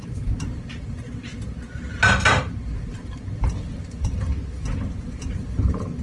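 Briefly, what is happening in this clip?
Cookware clanking.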